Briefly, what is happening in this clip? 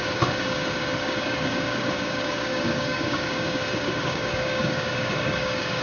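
ROPA sugar beet cleaner-loader running steadily under load, its engine and conveyors giving a constant drone with a steady whine.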